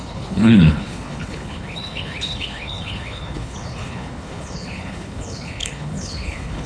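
Small birds chirping in the background: a run of short, quick, falling chirps over a low steady hiss. A man makes one short vocal sound just under half a second in.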